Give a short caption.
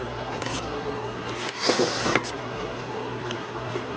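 Eating utensils clicking and tapping against a bowl, with a few short noisy swells, over a steady low hum.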